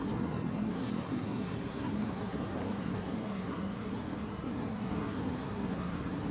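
Steady noise of road traffic, with no single vehicle standing out.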